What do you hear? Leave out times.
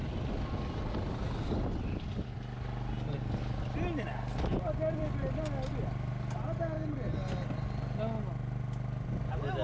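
A boat's motor running steadily, a low hum with a continuous rumble, joined by a few brief knocks.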